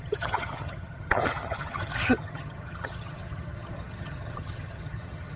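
Legs wading through pond water, with a few short splashing swishes in the first two and a half seconds, then softer sloshing over a low steady rumble.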